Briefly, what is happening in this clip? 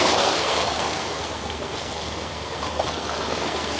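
Small sea waves washing and lapping over shoreline rocks, swelling and easing.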